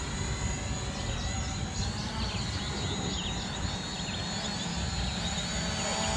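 Hubsan Zino quadcopter drone's propellers whining steadily as it hovers and descends toward the pilot, a steady multi-tone hum. A few short high chirps come through between about one and three seconds in.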